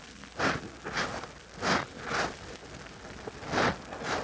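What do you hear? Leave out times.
Soap-loaded sponge squeezed again and again by gloved hands in thick foam.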